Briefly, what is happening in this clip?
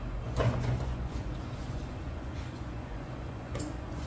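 Kitchen work: scattered knocks and clicks of pots, bowls and onions being handled, over a steady low hum.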